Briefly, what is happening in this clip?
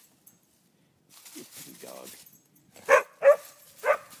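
Dogs barking in short bursts.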